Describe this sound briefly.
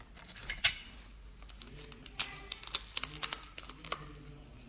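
Close-miked eating sounds: chewing of braised baby octopus, with scattered sharp clicks and smacks.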